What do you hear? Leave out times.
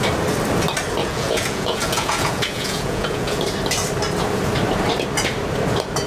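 Pad thai noodles sizzling in a hot wok while a metal spatula stirs and scrapes them against the wok, with frequent sharp clicks of the spatula on the metal.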